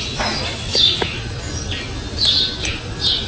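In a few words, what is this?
bird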